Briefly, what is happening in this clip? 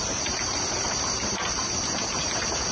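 Steady high-pitched chorus of night insects.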